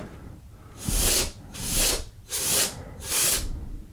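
Canned air duster spraying through its extension straw in four short hissing blasts, each about half a second long, blowing dust off an LCD panel's glass.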